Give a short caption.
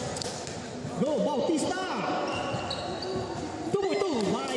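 Basketball game on a hardwood gym floor: a ball being dribbled and bounced, sneakers squeaking, and players calling out to one another, all echoing in a large hall.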